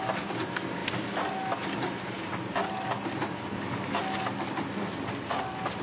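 DXDF500 powder sachet packaging machine running, cycling steadily about once every second and a half, each cycle a short hum with sharp clicks over a continuous mechanical rumble.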